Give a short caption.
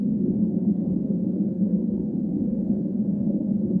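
Low, steady drone with no breaks or sudden sounds.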